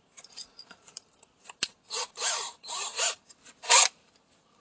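Cordless drill being readied for a bit: light clicks, then several short whirring bursts with the pitch sliding down and up, and a loud burst near the end.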